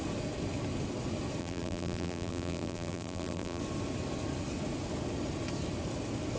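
Steady low rumble of an airliner's engines and rushing air, heard inside the passenger cabin on final approach, with a faint high hum over it.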